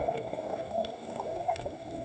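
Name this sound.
scuba bubbles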